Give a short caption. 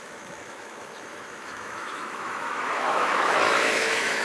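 Road traffic.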